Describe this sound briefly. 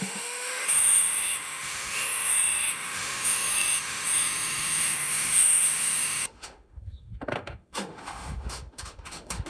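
Angle grinder with a cut-off disc cutting through threaded rod.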